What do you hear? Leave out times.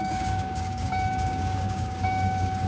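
1993 Ford Explorer's 4.0 L Cologne V6 idling low with the throttle held open by hand; it dies without gas, runs rich, and the owner suspects a faulty mass airflow sensor.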